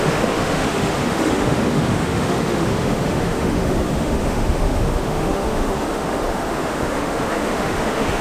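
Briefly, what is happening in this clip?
Ocean surf breaking and washing up the beach, a steady rush of water with wind buffeting the microphone.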